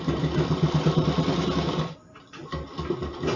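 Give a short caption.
Sewing machine stitching a seam in stop-start runs.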